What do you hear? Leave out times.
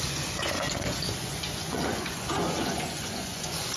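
Hot oil bubbling in a pan of deep-frying prawn pakodas as they are scooped out on a perforated skimmer, oil dripping back into the pan.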